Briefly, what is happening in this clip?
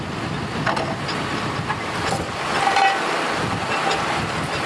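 John Deere tractor engine running steadily under load as it pulls a reversible plough through wheat stubble.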